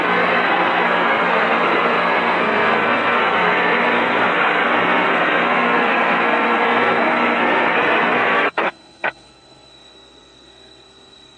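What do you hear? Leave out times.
Steady static-like hiss of cockpit noise coming through an aircraft headset intercom with the mic keyed open, with a faint low drone underneath.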